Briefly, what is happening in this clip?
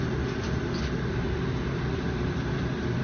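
Steady drone of a Bombardier Q400's Pratt & Whitney PW150A turboprop engines and six-bladed propellers at taxi power, heard inside the cabin. It is a loud, even hum with several fixed tones and no change in pitch.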